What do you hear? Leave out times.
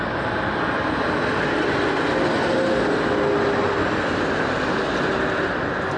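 Steady roar of motorway traffic, tyres and engines.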